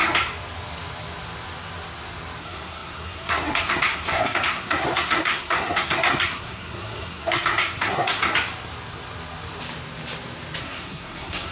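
Serrated bread knife sawing through soft fried donuts, in three runs of quick rasping back-and-forth strokes, over a steady low hum.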